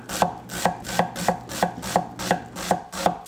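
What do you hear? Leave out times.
A cleaver chopping on a wooden cutting board: a few scattered knocks.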